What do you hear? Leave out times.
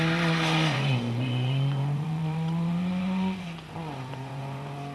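Small four-cylinder engines of historic rally cars, a Fiat 127 Giannini and an Autobianchi A112 Abarth, driven hard past on a stage, the revs climbing and dropping again and again as the drivers shift gear and lift for bends.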